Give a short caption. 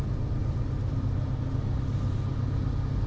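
Heavy truck's diesel engine and road noise heard from inside the cab while driving, a continuous low rumble.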